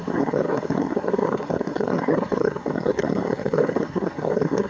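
Small round watercolour brush dabbing and stroking on watercolour paper: soft, irregular scratching and ticking, over a faint steady low hum.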